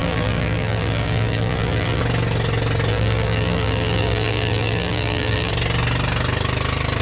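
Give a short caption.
Fishing boat's engine running steadily under way: a constant low drone with no change in speed.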